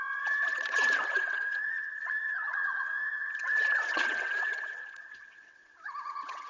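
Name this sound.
animal calls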